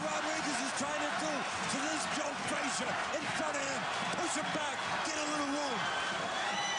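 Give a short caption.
Boxing arena crowd shouting and yelling, many voices at once, with sharp thuds of gloved punches landing during an exchange at close range.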